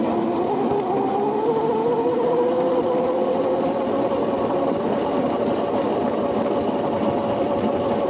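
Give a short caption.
Electric Razor go-kart motor whining as the kart picks up speed.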